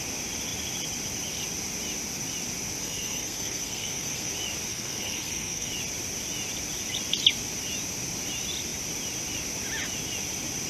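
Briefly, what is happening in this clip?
Natural outdoor ambience: a steady high insect drone with small birds chirping over and over, and a couple of sharp clicks.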